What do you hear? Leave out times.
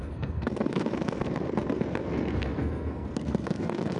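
Loud fireworks display: a dense barrage of shells bursting and crackling, the bangs running together, easing off briefly several times before picking up again.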